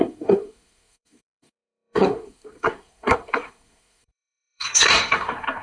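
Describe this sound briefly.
Metal portafilter clacking as it is handled and locked into a De'Longhi espresso machine, a small cup set down with a clink.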